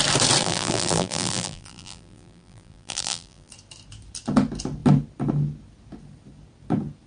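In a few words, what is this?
plastic bag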